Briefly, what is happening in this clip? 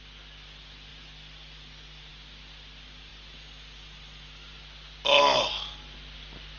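Low steady electrical hum from the sound system in a pause between sentences.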